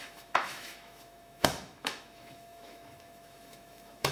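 Brioche dough being worked on a worktop with hands and a plastic bench scraper: four sharp slaps and knocks, the loudest about one and a half seconds in.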